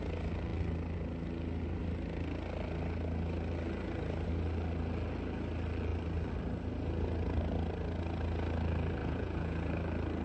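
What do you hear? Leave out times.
Air-ambulance helicopter running with its rotor turning, giving a steady low rotor beat and turbine noise.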